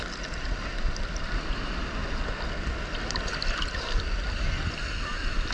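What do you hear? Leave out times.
Seawater sloshing and lapping right against a camera held at the surface, with a low rumble of moving water and a handful of short sharp splashes.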